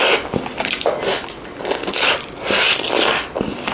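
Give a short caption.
Close-miked eating sounds: biting, tearing and chewing tender braised beef off a short rib bone held in the hands, with many irregular sharp bites and mouth noises.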